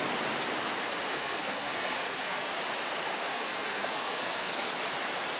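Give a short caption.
Waterfall rushing.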